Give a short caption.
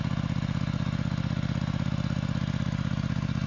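The engine of a small machine is running while it is driven onto a trailer.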